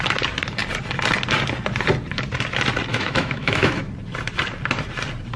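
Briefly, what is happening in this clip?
Scones being cut with a serrated knife on a wooden cutting board.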